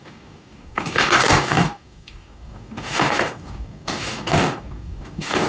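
Crunchy chewing of salty peanut snack balls: four bouts of crunching, about a second apart.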